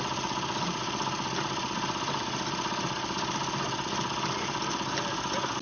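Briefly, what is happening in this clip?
Motor-driven grinding machine running steadily, its spinning pestle grinding a wet paste in a steel basin.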